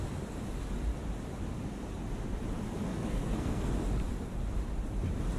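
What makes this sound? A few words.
rapids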